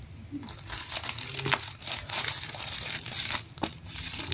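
Plastic courier mailer crinkling and rustling as it is handled and cut open with scissors, with many sharp snips and crackles; it starts about half a second in.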